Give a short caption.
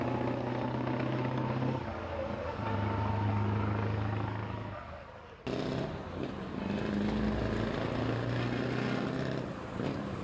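Heavy show trucks with loud open exhaust pipes pulling away and driving past, the engine note rising and falling as they accelerate and pass.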